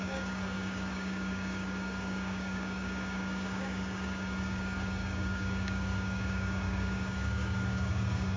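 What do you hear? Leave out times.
A double-decker bus heard from inside the upper deck as it drives.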